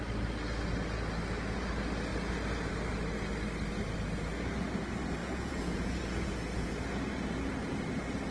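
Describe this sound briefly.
Cat 314C LCR excavator's diesel engine running steadily as it digs and swings loads of soil.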